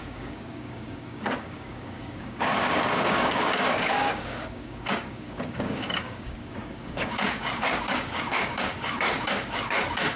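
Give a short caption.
HP OfficeJet Pro 8210 inkjet printer printing a two-sided page. A motor whirs as the paper feeds.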